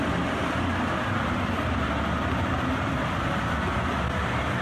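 Steady rumbling hiss from a model railroad layout's artificial rainstorm: water falling and splashing into the miniature river.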